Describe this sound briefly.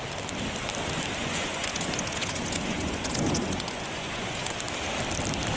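Heavy storm surf breaking and washing over a rocky shore: a steady rush of churning water, with deep thuds as big waves break a few times.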